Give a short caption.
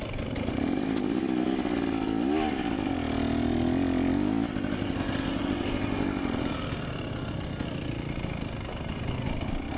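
KTM 250 dirt bike engine running under load, its pitch rising and falling again and again with throttle and gear changes, over a steady rushing noise.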